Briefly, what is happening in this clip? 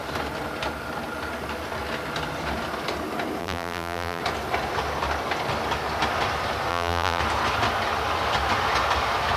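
Model railway train, a Class 33 diesel locomotive hauling coaches, running on the layout's track.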